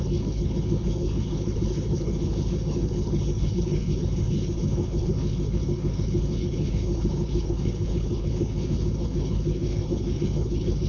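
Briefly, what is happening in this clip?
Ford 6.7 Powerstroke turbodiesel V8 idling steadily, a low, even exhaust rumble with no change in speed.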